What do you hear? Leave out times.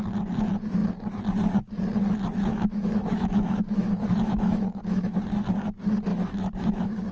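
Natural fingernails scratching fast and hard on a foam microphone windscreen: a dense, unbroken rough scratching with a strong deep rumble.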